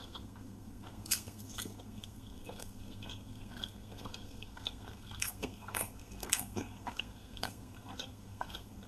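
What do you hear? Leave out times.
Close-miked chewing of soft round sweets, eaten by hand: wet mouth smacks and sharp clicks at irregular moments, over a steady low hum.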